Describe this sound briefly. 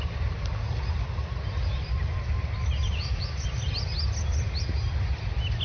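Wind rumbling on the camera microphone.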